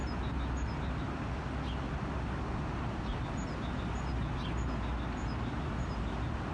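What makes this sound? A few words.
bird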